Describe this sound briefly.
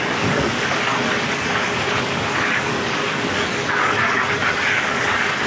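Steady rushing of heavy rain and a high-pressure water jet spraying onto a barge's load of cobblestones, washing the stones off.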